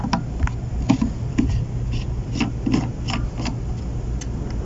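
Plastic coolant reservoir cap being screwed shut: a string of small, irregular clicks and light rubbing, thinning out near the end.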